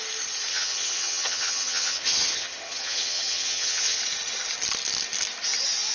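Aerosol spray can of clear varnish hissing as it is sprayed over the panels, with two louder bursts about two and four and a half seconds in.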